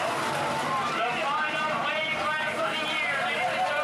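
Several race cars' engines running and revving, overlapping one another, mixed with the voices of spectators close by. The sound is steady, with no single crash standing out.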